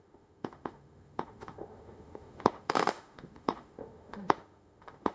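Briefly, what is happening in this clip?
Fireworks going off: sharp bangs and crackling pops at uneven intervals, in short clusters.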